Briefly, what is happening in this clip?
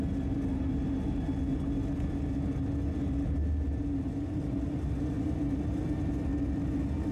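Locomotive running alone at a steady line speed, heard from the cab: a constant hum over the rumble of the wheels on the rails.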